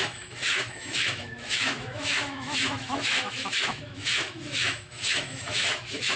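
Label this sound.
floor brush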